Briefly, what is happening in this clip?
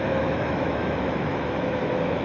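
Tokyu 3000 series electric train with Hitachi IGBT inverter drive running, heard from inside the passenger car: a steady rumble of wheels and running gear.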